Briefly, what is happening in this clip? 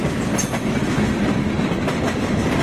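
Freight train's boxcars and tank cars rolling past at close range: a steady rumble of steel wheels on the rails, with a continual clatter of clicks from the wheels.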